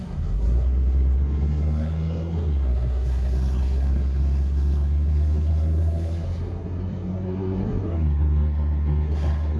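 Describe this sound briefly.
Car engine heard from inside the cabin.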